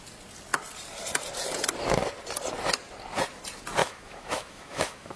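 Frozen matcha ice crunching and cracking as chunks are broken off by hand and bitten: sharp, irregular cracks, roughly two a second.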